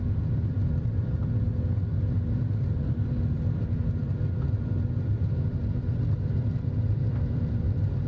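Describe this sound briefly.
Steady jet-engine noise and rushing airflow heard inside an airliner cabin at a window seat over the wing, while the plane climbs after takeoff. It is a deep, even rumble with a few faint steady humming tones above it.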